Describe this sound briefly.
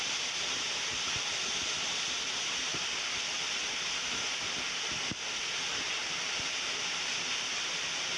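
Steady rushing hiss of falling water at a tall waterfall, with a few faint low knocks scattered through it.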